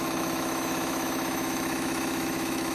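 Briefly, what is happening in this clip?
Front-loading washing machine on its final spin, the drum turning at speed with a steady hum. The owner is not sure whether the machine's counterbalance weight has broken.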